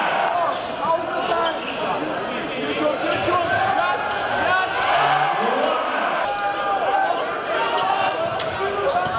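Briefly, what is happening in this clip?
Basketball game sound in a large gymnasium: a steady din of crowd voices over court noise, with the ball bouncing on the hardwood floor.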